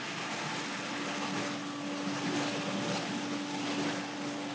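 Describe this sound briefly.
Billy Goat Hurricane X3000 stand-on leaf blower running steadily, its Vanguard V-Twin engine humming under the rush of air from the blower as it drives leaves across the grass.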